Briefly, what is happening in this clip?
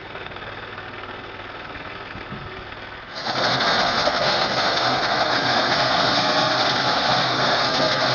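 Tractor's diesel engine running with a rear-mounted Autocracy Machinery chain trencher working soil.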